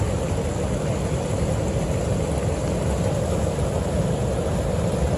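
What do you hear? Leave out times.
Heavy Pacific surf at high tide: a steady roar of breaking waves and foaming water washing up the beach, with no single crash standing out.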